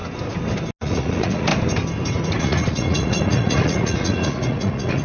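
Open-air tour train riding along its track, heard from aboard: a steady rumble with the rattle and clatter of the cars. The sound cuts out for a moment about a second in.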